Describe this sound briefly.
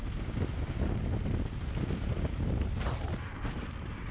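Wind buffeting an action camera's microphone as a mountain bike rolls fast down a gravel forest track: a deep rumble of tyres and wind, with many small knocks and rattles from the rough surface.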